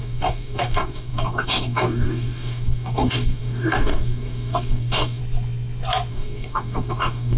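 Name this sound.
clicks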